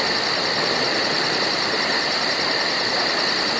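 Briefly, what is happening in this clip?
Steady chorus of chirping insects, with a fast, even, high-pitched pulsing trill over a constant hiss.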